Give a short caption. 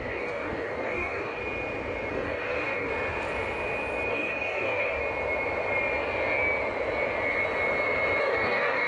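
Tupolev Tu-154M's three low-bypass Soloviev D-30KU-154 turbofans on landing approach: a steady high-pitched whine grows louder as the jet comes in.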